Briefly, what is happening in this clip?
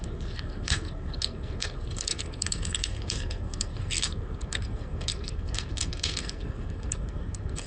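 Small plastic joints and panels of a transforming ambulance robot toy clicking, snapping and rubbing as they are twisted and folded by hand. The clicks come in bunches.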